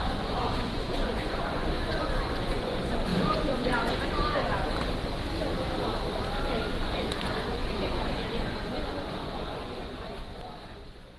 南寮漁港, Lüdao Township - In the harbor pier
In the harbor pier
Lyudao Township, 綠島南寮漁港, 31 October, 14:04